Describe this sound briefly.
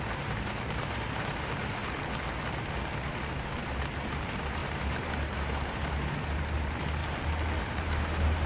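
Steady rain falling on a black vinyl umbrella, a dense, even patter of drops on the canopy.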